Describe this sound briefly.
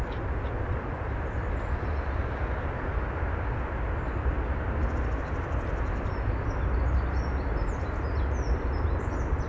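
Steady outdoor background noise with a strong low rumble, and small birds chirping on and off throughout.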